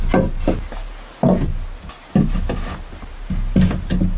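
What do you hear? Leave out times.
Hammer blows on wood in quick runs of several strikes, with wood rubbing and scraping between the runs.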